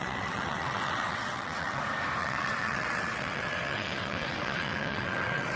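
Propeller airplane's engine running loud and steady, with a thin whine that slowly falls in pitch.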